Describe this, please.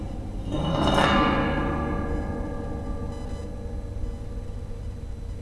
Sound effects > Objects / House appliances
A glass bottle being scraped against a metal staircase. Recorded with a Zoom H1.